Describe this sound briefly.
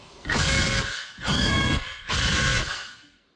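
CineLog35 FPV cinewhoop drone's motors and ducted propellers whining in throttle bursts, the pitch rising and falling with each punch.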